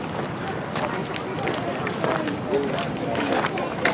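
Indistinct voices of people talking, not close to the microphone, with a few short sharp clicks scattered through.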